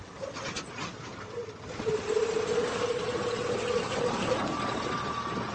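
Deutz-Fahr farm tractor's diesel engine running steadily while driving. A steady high tone joins it about two seconds in and holds for a couple of seconds.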